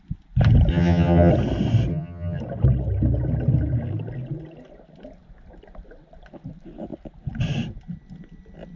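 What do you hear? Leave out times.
Scuba diver breathing underwater through a regulator.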